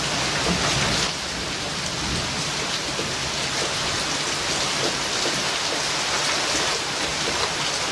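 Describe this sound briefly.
Heavy thunderstorm rain pouring down steadily, a dense even hiss with brief dips in loudness a few times.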